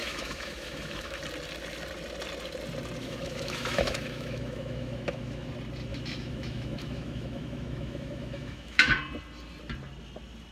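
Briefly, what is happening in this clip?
Hot water being poured off boiled grapes from a stainless steel pot into a sink.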